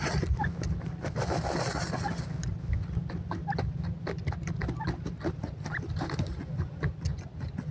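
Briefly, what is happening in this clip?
Grey francolins dust-bathing in dry soil.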